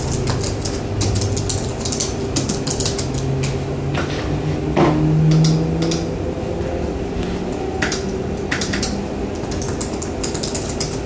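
Typing on a computer keyboard: irregular key clicks, with one louder knock about four and a half seconds in. The sound drops away near the end.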